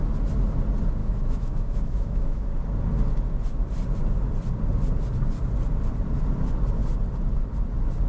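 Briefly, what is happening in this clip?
Car driving at a steady pace: continuous low road and engine rumble.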